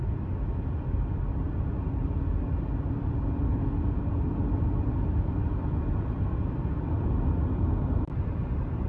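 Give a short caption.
Steady road and engine noise of a moving car, heard from inside, low and rumbling.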